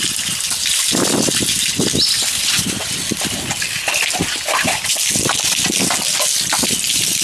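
Water from a garden hose spraying and splattering onto a horse's legs and the ground, with a louder, deeper rush a little over half a second in.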